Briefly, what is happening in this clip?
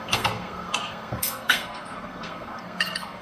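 Cutlery clinking against plates and bowls as people eat, about ten light, scattered clinks over a steady low hum.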